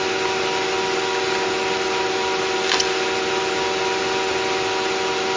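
Steady faint hiss with a constant hum of several held tones: background noise of the recording. Two quick clicks about two and a half seconds in.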